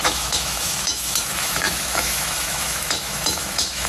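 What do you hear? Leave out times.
Chopped onions and tomatoes sizzling in oil in a black kadai while a perforated metal ladle stirs and mashes them.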